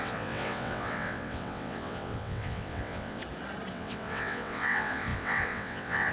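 Crows cawing repeatedly, loudest in three caws near the end. A single sharp click about half a second in.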